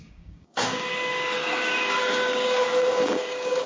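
Electric garage door opener running, a steady motor hum and whine as the door travels. It starts about a second in and stops just before the end, with a few light clicks near the end.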